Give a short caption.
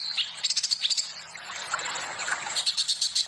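Small songbirds singing a fast, harsh medley.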